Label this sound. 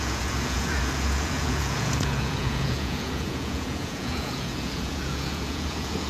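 traffic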